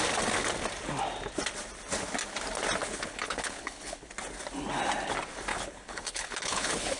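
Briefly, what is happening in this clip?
Black plastic rubbish bags rustling and crinkling as gloved hands rummage through them, in irregular bursts, with scattered clicks and knocks of rubbish shifting inside.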